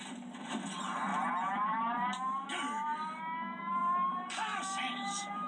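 Air-raid siren winding up from a film soundtrack, its pitch rising slowly over several seconds and then holding, heard from a television speaker through a camera's microphone.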